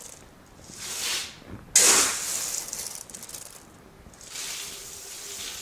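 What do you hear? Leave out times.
Sunflower seeds scooped by the cupful from a plastic tub and poured into a plastic pitcher, giving a dry rattling hiss in about five separate pours.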